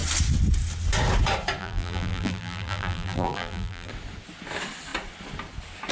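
Light, scattered knocks and scrapes of sheet-metal siding corner trim being handled, with a sharp click near the end.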